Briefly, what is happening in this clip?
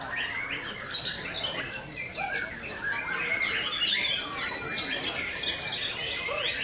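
White-rumped shamas (murai batu) and other caged songbirds singing at once in a contest, a dense, unbroken tangle of loud whistles, rapid trills and chattering phrases.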